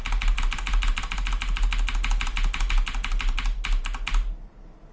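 Computer keyboard key pressed over and over in rapid, even succession, about six or seven presses a second: Ctrl+V being hit repeatedly to paste copies. The pressing stops a little over four seconds in.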